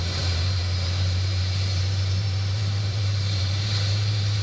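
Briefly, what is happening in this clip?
Marine One presidential helicopter running on the ground, its turbine engines giving a steady high whine.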